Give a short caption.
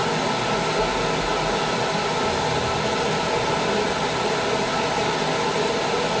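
Steady running hum and hiss of a 20W Raycus fiber laser marking machine, its cooling fans and galvo head going, with several faint steady tones over the noise as it marks a stainless steel bowl.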